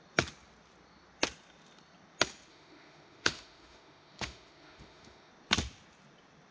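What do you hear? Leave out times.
Firewood being chopped.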